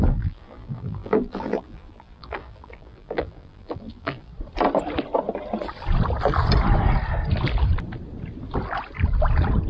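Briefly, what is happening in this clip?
Water lapping and sloshing against a fishing paddleboard, with repeated gusts of wind rumbling on the microphone and many small scattered clicks.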